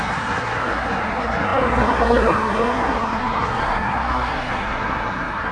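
A motor vehicle passing by, heard as a steady engine-and-tyre hum over outdoor background noise. It grows louder about two seconds in, then drops slightly in pitch as it goes past.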